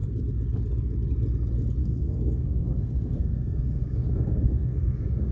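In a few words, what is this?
aircraft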